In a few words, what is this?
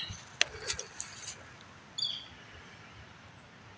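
bird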